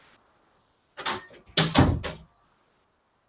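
A quick run of loud knocks and clattering bumps about a second in, lasting around a second, with a faint hiss shortly before.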